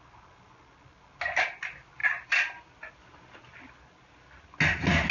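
Handling knocks from a caulking gun being put down and a rubber shower pan liner being shifted on a concrete floor: a few sharp knocks about one and a half seconds in, then a louder cluster of thuds near the end.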